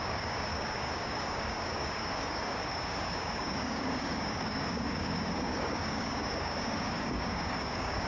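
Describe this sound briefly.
Insects chirring in one unbroken high tone over a steady background hiss.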